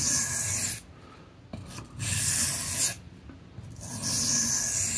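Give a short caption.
Knife blade stroked across a Shapton Kuromaku 1000-grit ceramic whetstone, a scraping rub with each pass.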